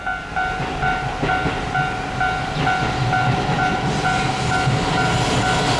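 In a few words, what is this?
level crossing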